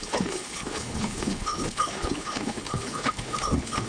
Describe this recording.
In the sheepfold, shepherd is giving feed to the animals. This is an important moment for the animals, so it's going very fast.